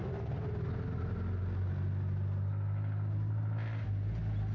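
Jeepney's diesel engine running, heard loudly from inside the passenger cabin as a steady low drone, with a short hiss about four seconds in.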